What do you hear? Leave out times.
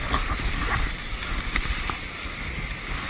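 Wind rumbling on a body-worn camera's microphone.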